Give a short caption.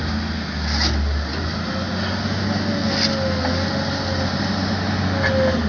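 A heavy vehicle's engine running steadily with a low, even hum, joined by a faint wavering whine and a few light knocks and scrapes.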